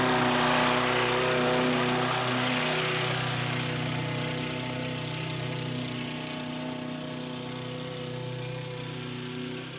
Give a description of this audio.
traktor beim furchenziehen, mittags im frühjahr 07, project: :resonanzen - neanderland - soundmap nrw: social ambiences/ listen to the people - in & outdoor nearfield recordings, listen to the people